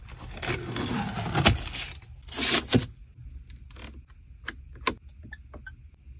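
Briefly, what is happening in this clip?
Mahindra Thar cabin trim and controls being handled.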